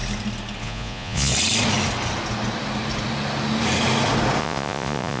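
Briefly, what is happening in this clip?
1948 Chrysler Town and Country's Spitfire 323-cubic-inch straight-eight engine idling between six short blips of the throttle, one of them held longer, heard from the exhaust at the back of the car.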